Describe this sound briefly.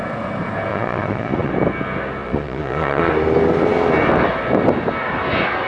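A Boeing 737-700's CFM56-7B turbofan engines at climb power as the jet passes overhead after takeoff.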